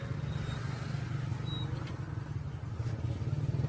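A motor vehicle's engine running close by: a steady low drone of rapid pulses that grows slightly louder near the end.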